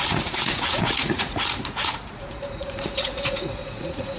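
Airsoft rifles firing, a string of irregular sharp cracks and clicks in the first two seconds. Then a steady thin tone sets in and holds to the end.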